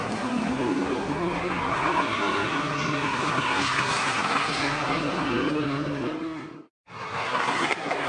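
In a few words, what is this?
car engine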